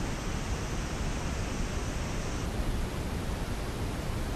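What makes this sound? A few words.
pink noise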